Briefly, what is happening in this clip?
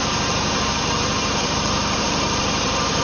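Motor-driven alternator set running steadily under test, a constant machine drone with a fast low flutter.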